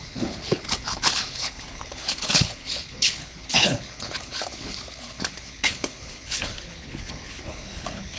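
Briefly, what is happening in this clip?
Hands handling a used two-stroke brush-cutter engine head, making scattered knocks and clicks of its plastic housing and metal parts against the bench; the engine is not running.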